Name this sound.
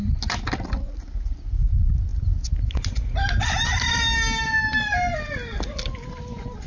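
rooster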